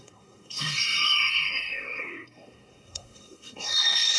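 Kitten meowing: two long, drawn-out meows, the first sliding down in pitch as it ends, the second louder and starting about three and a half seconds in.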